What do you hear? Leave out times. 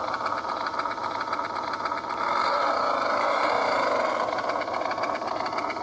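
Toy ride-on motorcycle running with a steady whirring noise.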